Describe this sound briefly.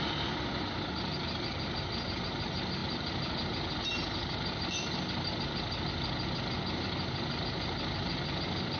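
Hino FM 260 TI truck's diesel engine running steadily, driving the loader crane's hydraulics as the boom is folded. A few sharp knocks stand out over it.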